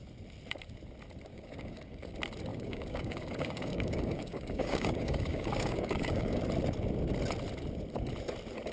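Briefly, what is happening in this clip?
Mountain bike riding fast down a rough dirt trail: wind buffeting the microphone, with tyre noise and frequent clicks and knocks as the bike rattles over rocks and roots.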